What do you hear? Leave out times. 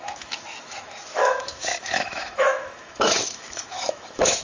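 English bulldog puppy barking excitedly in a run of short barks.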